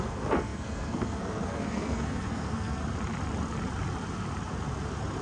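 Steady rumble and rushing noise of an open vehicle driving along a road, with one short knock just under half a second in.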